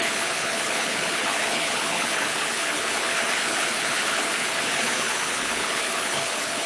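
A motor-driven appliance running steadily: an even rushing noise with a faint steady hum.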